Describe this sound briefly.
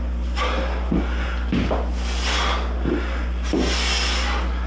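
Sandbag lunges.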